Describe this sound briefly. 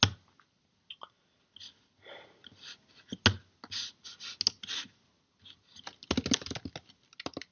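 Typing on a computer keyboard: runs of quick keystrokes in several bursts with short pauses between them.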